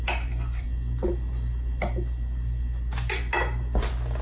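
Knife and fork clinking and scraping against a platter while a piece of steak is cut: a handful of separate sharp clicks, the loudest about three and a half seconds in.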